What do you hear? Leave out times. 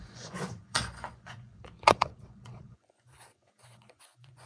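A string of sharp clicks and knocks.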